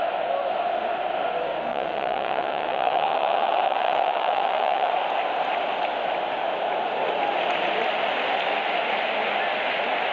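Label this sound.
crowd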